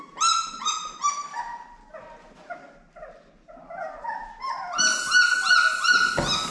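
Two-week-old pit bull puppy crying in high, arched squeals: a quick run of short cries, a quieter spell, then a loud, unbroken wail from about five seconds in.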